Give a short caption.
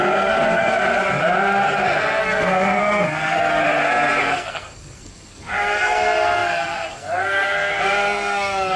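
A penned flock of sheep bleating: many overlapping calls almost without pause, sheep calling in anticipation of feed.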